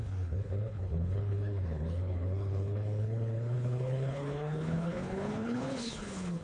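Tuned turbocharged Nissan engine heard from inside the cabin under hard acceleration. The revs climb steadily with a faint rising turbo whistle, then drop sharply about five and a half seconds in as the driver lifts, with a short hiss.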